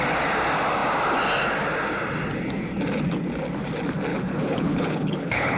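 Film soundtrack of a spaceship exploding: a dense, sustained blast noise with no single sharp crack.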